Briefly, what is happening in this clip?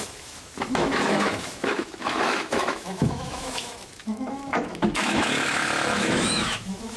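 Power drill backing out the screws that hold a wooden doghouse roof, running in several spells.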